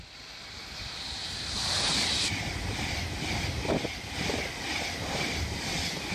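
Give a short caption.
Avanti West Coast electric express train passing at speed: a rushing noise builds as it approaches.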